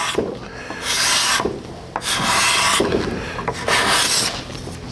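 Steel card scraper, flexed between the thumbs, scraping along the edge of a wooden board in three strokes about a second and a half apart, each a short hiss. Its freshly burnished hook is cutting thin curls rather than dust.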